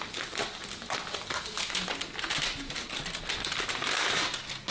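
A paper envelope being opened and the letter unfolded by hand: crinkling and tearing paper in a run of short rustles, loudest about four seconds in.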